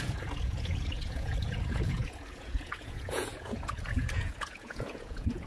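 Water trickling steadily in a shallow concrete channel, with a few small clicks and knocks and a brief splash about three and a half seconds in.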